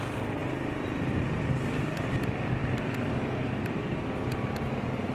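Steady low background rumble and hiss of ambient noise, with a few faint light clicks in the middle.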